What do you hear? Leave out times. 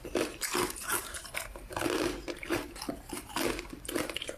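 A ball of hard ice bitten and chewed, giving a dense run of sharp, irregular crunches and cracks.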